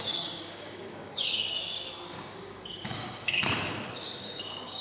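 Basketball shoes squeaking in short sharp chirps on a hardwood gym floor, several times, with a ball bouncing and players' voices echoing in the large hall.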